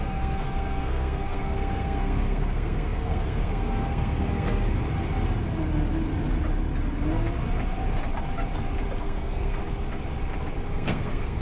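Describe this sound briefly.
Backhoe loader driving on the road, heard from inside its cab: the diesel engine and drivetrain run with a steady low rumble and a steady whine, with a couple of sharp knocks or rattles.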